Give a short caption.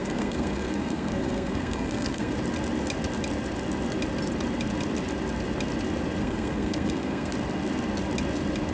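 Pork skin and other pork pieces sizzling on a tabletop grill, with steady crackling and small pops of spitting fat, over the steady hum of the overhead extractor hood. Tongs occasionally tap the grill.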